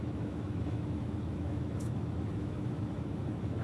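Roll-on/roll-off ferry under way: a steady low engine drone with a constant hum, mixed with rumbling wind on the microphone. A brief hiss about two seconds in.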